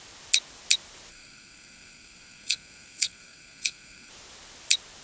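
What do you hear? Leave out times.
Computer mouse button clicking.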